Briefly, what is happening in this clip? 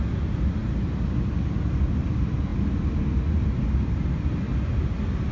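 Cockpit noise of an Airbus A321neo taxiing on the ground: a steady low rumble from the running engines, with a faint steady whine above it.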